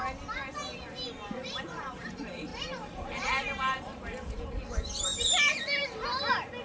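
Children's voices calling and chattering in a crowd, with one loud, high shout about five seconds in.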